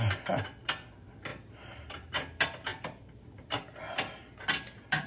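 Wrench turning a freshly broken-loose 17 mm nut on a rear control-arm bolt, giving off sharp metallic clicks at an uneven pace.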